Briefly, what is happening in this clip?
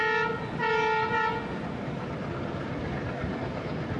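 Twin WDM3A diesel locomotives hauling an express train as it approaches: a steady low engine-and-rail rumble that grows louder as the train nears.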